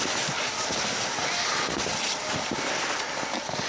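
Footsteps in snow with scattered light knocks, from a person working at a wooden beehive and stepping away through the snow.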